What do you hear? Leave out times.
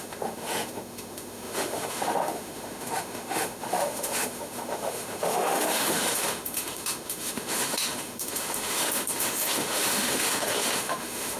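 Handling noise from stiff circuit boards and their flexible ribbon cables being turned over in the hands.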